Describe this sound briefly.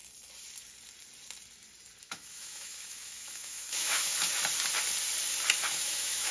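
Garlic frying in olive oil in a stainless steel pan, a faint crackling sizzle that grows steadily.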